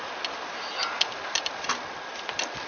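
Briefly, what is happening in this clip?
Light handling noises from electrical wiring on a snowplough blade: scattered small clicks and ticks as the wire and cable are worked.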